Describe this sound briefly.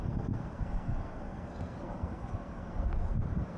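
Wind buffeting an outdoor microphone in uneven gusts, with a few brief scuffs and rustles.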